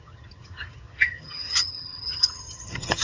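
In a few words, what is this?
leaf rustling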